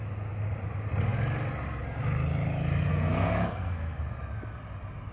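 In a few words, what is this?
motor scooter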